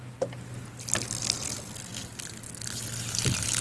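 Water pouring in a thin stream from the bottle-neck spout of a homemade plastic-jerrycan watering can and splashing onto grass. It starts about a second in and grows stronger toward the end, with a light click just before it starts.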